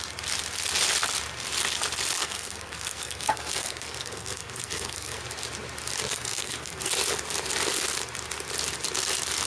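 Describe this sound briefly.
Crinkle material inside a baby's soft cloth book crackling irregularly as the book is grabbed and shaken.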